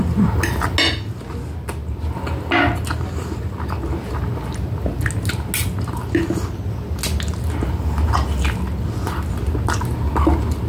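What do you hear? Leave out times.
Fork and knife clinking and scraping against a dinner plate at irregular intervals while food is cut and picked up, with chewing between the clinks.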